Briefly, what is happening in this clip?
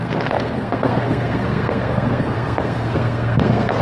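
Distant fireworks going off from several directions: scattered, irregular pops and bangs.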